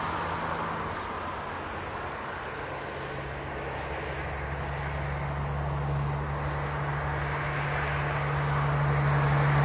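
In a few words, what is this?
diesel locomotive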